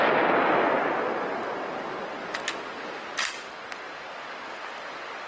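The echo of a Mauser K98 rifle shot (7.92×57 mm) rolling through the forest and fading over about two seconds, then a few sharp metallic clacks as the bolt is worked, the loudest about three seconds in.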